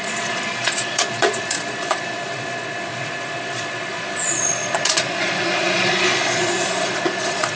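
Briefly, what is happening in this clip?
Scattered light clicks and taps of a steel ruler and a small hand tool being set down and moved on a cutting mat and foamcore board.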